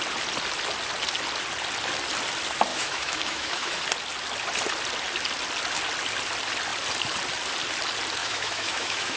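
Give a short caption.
Creek water pouring from a culvert outlet over a rock ledge into a pool, a steady rush.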